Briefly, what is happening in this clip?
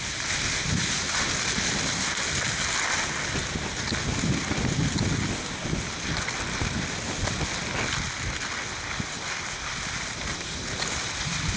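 Snowboard sliding and carving over snow, a steady scraping hiss mixed with wind buffeting a helmet-mounted microphone.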